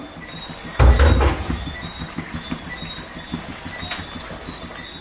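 A pot of fish stewing in sauce under a glass lid, with a soft steady simmering crackle. A heavy double knock comes about a second in, and a sharp click a few seconds later.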